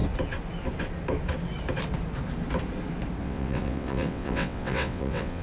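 Round steel card scraper scraping glue residue and Danish oil off an ash chair post: faint, irregular light ticks and scratches of the blade's burr taking off fine shavings.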